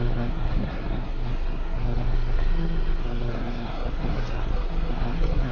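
Traffic on a wet city street: engines and tyres on the wet road make a steady low rumble with a hiss over it.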